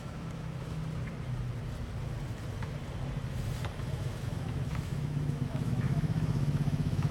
Sanmin, Kaohsiung - Next to schools